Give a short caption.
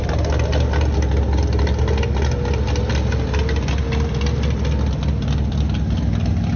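Mega truck's supercharged engine revving hard as it churns through a mud pit.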